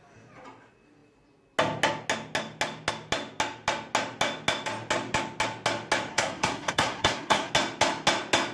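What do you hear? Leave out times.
Hammer striking the metal frame of a hacksaw clamped in a bench vise.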